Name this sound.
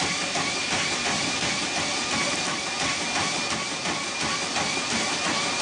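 treadmill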